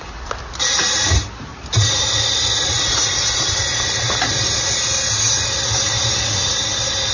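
Handheld propane torch hissing with a low flame rumble as it lights charcoal in a drum smoker. There are two sharp pops near the start, about two-thirds of a second apart, as the flame catches, then a steady hiss.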